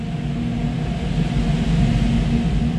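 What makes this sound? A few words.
vehicle engine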